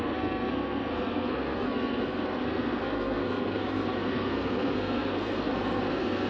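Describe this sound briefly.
A steady, loud low rumbling drone with a hum underneath, unbroken and without distinct events.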